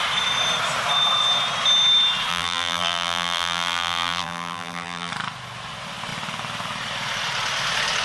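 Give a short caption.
Steady road traffic at a busy roundabout: motorbikes, scooters and cars running past.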